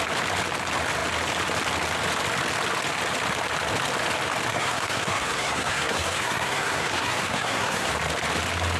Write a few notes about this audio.
Sounds from the fountain Beauty at the New York Public Library entrance.